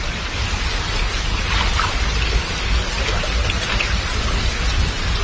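Steady rush of running water over a low rumble, with a quick run of short high chirps near the end.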